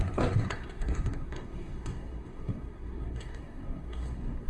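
Small irregular clicks and ticks of a screwdriver backing screws out of a hard drive enclosure's back panel, with a louder clack near the end.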